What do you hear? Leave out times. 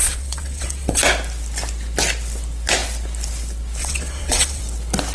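A spoon stirring and tossing a quinoa and vegetable salad in a large bowl.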